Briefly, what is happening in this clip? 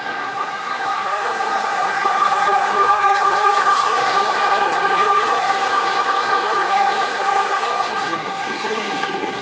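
Diesel-hauled freight train passing close by.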